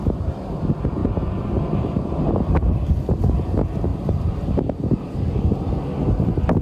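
Wind buffeting the microphone: a loud, uneven low rumble with scattered sharp pops.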